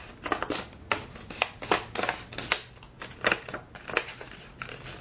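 A sheet of paper being folded by hand along its creases, giving irregular crisp crackles and rustles as the folds are pressed in.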